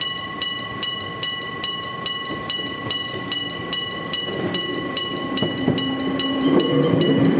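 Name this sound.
crossing bell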